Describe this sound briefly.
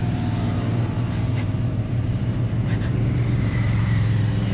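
Motorcycles riding past on the road one after another, their engines rising and falling in pitch as each goes by, over a steady low engine drone.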